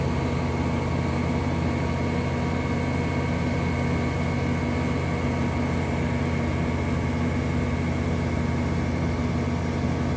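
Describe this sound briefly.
Western Star hydro-excavation vacuum truck running at work: its heavy diesel engine and vacuum system make a loud, steady drone.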